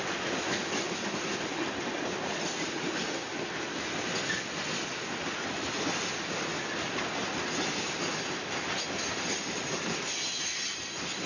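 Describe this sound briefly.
Loaded covered hopper cars of a freight train rolling past at close range: a steady, continuous rumble and clatter of steel wheels on the rails.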